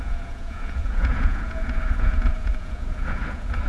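Wind buffeting the microphone of a camera on a bike descending a rough, stony track, with the rattle and clatter of the bike and its tyres over the stones.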